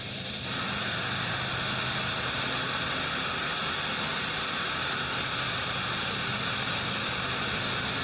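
Gravity-feed paint spray gun hissing steadily as paint is sprayed onto a car roof. The air rush grows louder about half a second in as the gun opens up, over a steady low hum.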